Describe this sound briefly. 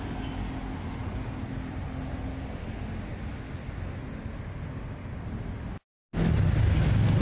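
Road traffic running steadily along a busy street.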